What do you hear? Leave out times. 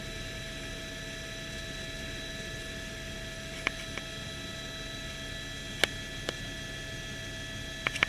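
Cabin noise of a light helicopter in flight, heard from inside the cockpit: a steady rumble of rotor and engine with a constant whine. A few sharp clicks are scattered through it.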